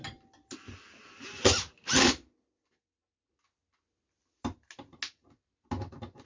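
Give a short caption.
Ryobi cordless driver driving a screw up into a wooden board in short runs.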